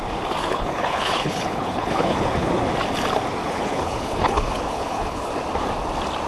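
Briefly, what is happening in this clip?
Small waves washing over a shallow reef flat, swelling and easing, mixed with wind buffeting the microphone.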